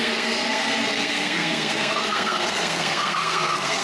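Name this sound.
kart engine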